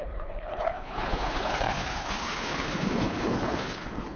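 Fighter jet flying low past overhead: its roar builds, peaks, then drops in pitch as it passes and fades away.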